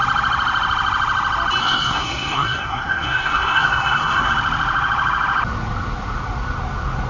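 Several emergency-vehicle sirens sounding together, one warbling fast. A higher-pitched siren tone joins about one and a half seconds in, breaks off briefly, and drops out about five and a half seconds in, leaving the steady siren over a low traffic rumble.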